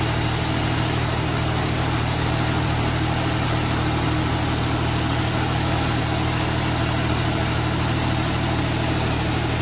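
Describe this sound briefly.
John Deere 5310 tractor's three-cylinder diesel engine running steadily under load at full output, driving a rotavator that churns banana plant residue into the soil.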